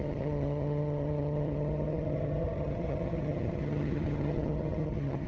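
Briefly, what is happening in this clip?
BMW S1000RR inline-four sport-bike engine running under way.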